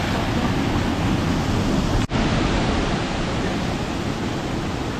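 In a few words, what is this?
waterfall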